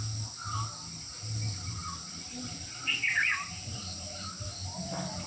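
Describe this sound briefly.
Birds calling.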